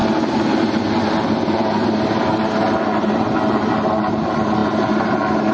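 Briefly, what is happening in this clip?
Sea King helicopter hovering: steady rotor and turbine noise, with wind buffeting the microphone.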